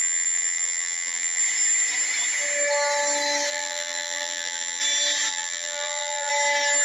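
Electric plunge router running at full speed with a steady high whine, its bit routing along the edge of a wooden board; further tones join the whine about two and a half seconds in as the cut goes on.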